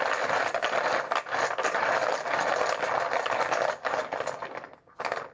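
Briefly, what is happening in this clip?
Poker chips clattering and clicking against each other as they are shaken and mixed in a container.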